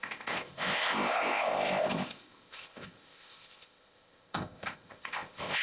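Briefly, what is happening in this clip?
Stanley No. 72 chamfer plane cutting a chamfer along a wooden table leg.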